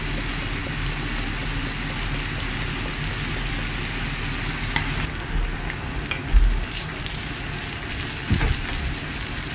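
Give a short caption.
Minced beef sizzling steadily as it fries in oil in a non-stick pan.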